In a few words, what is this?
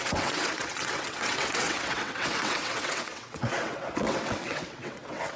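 plastic bag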